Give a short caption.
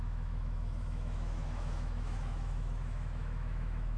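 Rollback tow truck's engine running steadily on the move, heard from inside the cab along with road noise.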